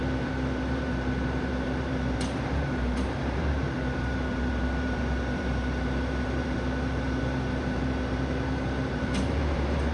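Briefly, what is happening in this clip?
Rear-loader garbage truck running at the curb.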